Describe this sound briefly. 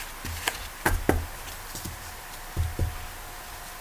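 Tarot cards being picked up and stacked on a cloth-covered table: a few light card clicks and soft thumps.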